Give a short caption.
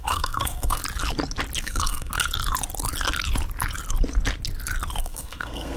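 Spearmint chewing gum chewed close to the microphones, with a rapid, dense run of sharp snaps and cracks from the gum.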